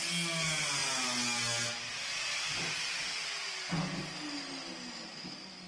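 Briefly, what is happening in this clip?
Angle grinder cutting into the bus's sheet-metal walls.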